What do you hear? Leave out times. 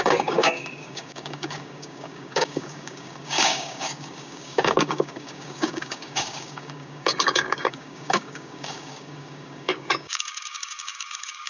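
Hamster-cage handling sounds: scattered light clicks, clinks and rattles of plastic and wire cage parts.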